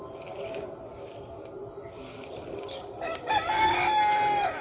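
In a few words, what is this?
rooster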